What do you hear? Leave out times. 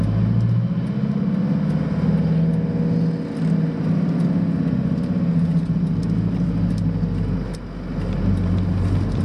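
Mercedes camper van's engine and road noise heard from inside the cab while driving, a steady hum whose pitch steps a couple of times.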